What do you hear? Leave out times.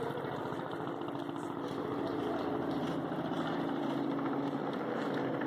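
A small engine running steadily, its pitch stepping slightly a few times.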